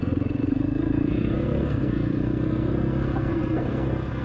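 KTM 500 supermoto's single-cylinder four-stroke engine running under way, its revs rising and falling a little with the throttle.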